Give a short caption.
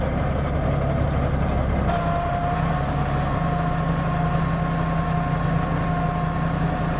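Cummins NTC 14-litre turbo-diesel in a dump truck running steadily.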